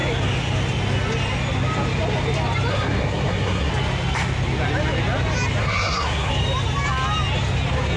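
Busy fairground crowd chatter over a steady low hum, with a few high children's calls about five and a half seconds in.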